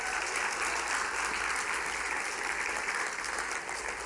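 Church congregation applauding, a steady wash of clapping that tapers off near the end.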